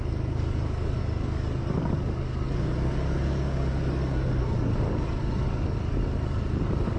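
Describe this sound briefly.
Motorbike engine running while riding.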